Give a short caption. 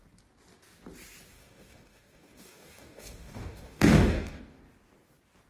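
A judo throw.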